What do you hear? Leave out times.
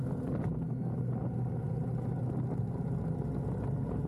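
Motorcycle engine running at cruising speed.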